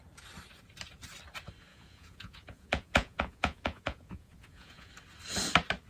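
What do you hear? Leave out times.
Paintbrush working acrylic paint on a paper plate.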